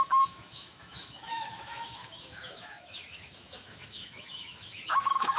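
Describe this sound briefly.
Zebra dove (perkutut) singing: several phrases, each opening with a swooping coo that runs into a quick, even string of short cooing notes.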